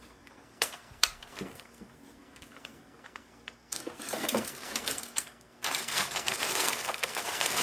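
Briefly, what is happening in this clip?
Plastic packaging crinkling and rustling as it is handled, in irregular bursts, with a few sharp clicks and taps.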